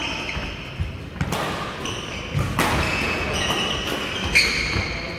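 Badminton rally: rackets striking the shuttlecock three times, the last and loudest hit near the end, with short squeaks of shoes on the court floor between the strikes.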